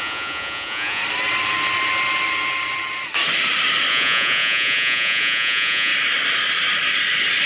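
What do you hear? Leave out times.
Owleys cordless handheld car vacuum running.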